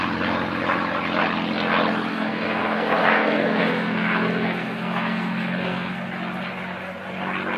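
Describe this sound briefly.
P-51D Mustang's Merlin V12 piston engine and propeller running hard in a low fly-past.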